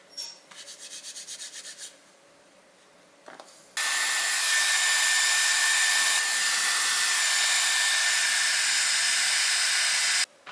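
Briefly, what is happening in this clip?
Handheld hot-air hair styler blowing on long hair.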